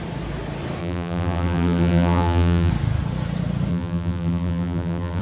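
Low engine rumble of a passing motor vehicle, swelling from about a second in and dropping off sharply about three seconds in, over a steady low outdoor background.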